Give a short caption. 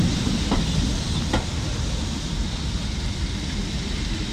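English Electric Class 37 diesel locomotive running past with its train.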